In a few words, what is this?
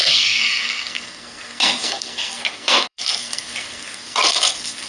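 food chopper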